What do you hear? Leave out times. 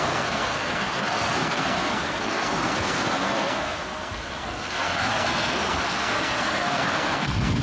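Ocean waves washing in.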